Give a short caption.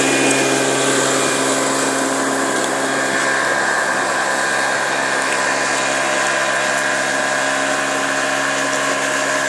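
Motorboat engine running at a steady drone.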